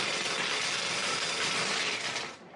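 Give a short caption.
Ninja mini chopper's motor running with its blades crushing a trayful of ice cubes in coffee, the ice clattering against the jar.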